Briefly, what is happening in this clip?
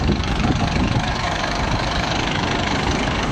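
Mercedes-Benz LO 916 minibus's four-cylinder diesel engine idling steadily.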